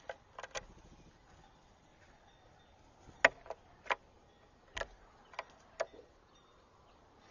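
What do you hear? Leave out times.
White-naped jays at a papaya on a wooden rail.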